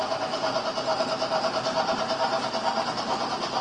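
HO-scale model tank wagons rolling along the track behind a model steam locomotive: a steady whirring and rattling of small wheels on rail, with a steady hum over it and a fast flutter.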